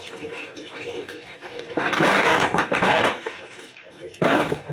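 Two loud bursts of rushing noise on the phone's microphone as it is carried by hand outdoors. One comes about two seconds in and lasts just over a second, and a shorter one comes near the end, both over a faint steady hum.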